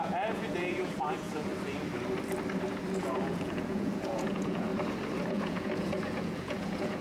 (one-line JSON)
{"title": "Prague, guided tour passing John Lennon Wall", "date": "2010-11-04 15:39:00", "description": "John Lennon Wall in Malastrana, a colourful and well visited place. A guided tourist tour comes rolling by on android walk-without-moving devices and gets a short explanation while trying not to fall off the vehicles.", "latitude": "50.09", "longitude": "14.41", "altitude": "199", "timezone": "Europe/Prague"}